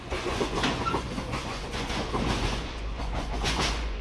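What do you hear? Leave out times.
Container wagons of a long freight train rolling slowly past at close range, their wheels clicking and clattering over the rail joints.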